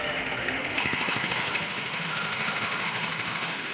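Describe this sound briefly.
Baumalight 3P24 PTO-driven stump grinder on a compact tractor, its cutter wheel running with a steady machine hum and biting into a tree stump in about five bursts of harsh grinding.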